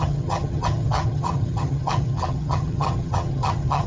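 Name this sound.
rubbing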